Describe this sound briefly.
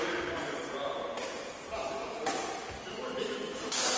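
Badminton rally: repeated sharp strikes of rackets on the shuttlecock and short high squeaks of court shoes on the wooden floor, echoing in a large sports hall, with players' voices.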